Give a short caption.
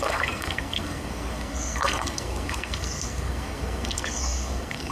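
Water splashing and trickling in short bouts as hands work and rinse snakes in shallow stream water.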